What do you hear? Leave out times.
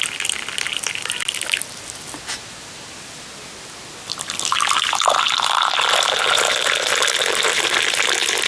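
Tea poured from a teapot into small porcelain cups, three separate pours, the last one the loudest.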